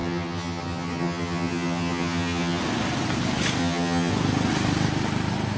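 Steady low rumble of a motor vehicle engine or road traffic, growing a little louder through the middle, with two short sharp clicks, one past the middle and one near the end.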